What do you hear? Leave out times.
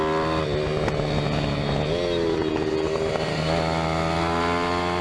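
Single-cylinder pit bike engine heard onboard at speed, revving up repeatedly and dropping in pitch at each gearshift and when slowing into corners.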